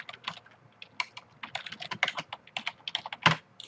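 Typing on a computer keyboard: a quick, irregular run of key clicks, several a second, fairly faint.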